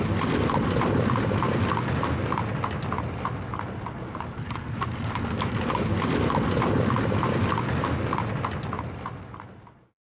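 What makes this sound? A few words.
horse hooves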